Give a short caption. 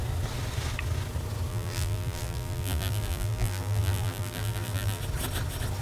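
TWSBI ECO fountain pen nib scratching faintly across Clairefontaine paper in runs of cursive strokes, with two sharp ticks, over a steady low hum.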